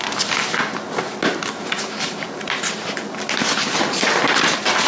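Handling noise close to the microphone: irregular light rustles and small clicks, with one sharp click about one and a half seconds in and a denser stretch of rustling near the end.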